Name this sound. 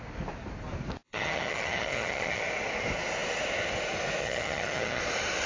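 steam locomotive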